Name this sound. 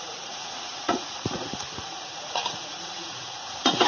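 deep frying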